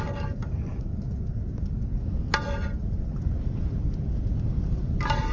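Wind rumbling on the microphone. Three short, pitched calls cut through it, each about half a second long and about two and a half seconds apart.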